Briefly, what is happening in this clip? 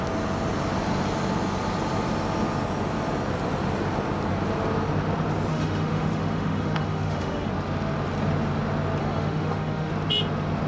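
Diesel engines of a Hitachi crawler excavator and a Fendt 820 Vario tractor running steadily as the excavator digs earth and loads it into a dump trailer.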